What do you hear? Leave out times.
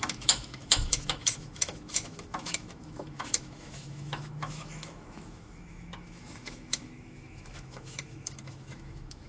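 Scattered light clicks and metallic clinks of a hand ratchet, bolts and a plastic electrical connector being handled while an ABS module is fastened and reconnected.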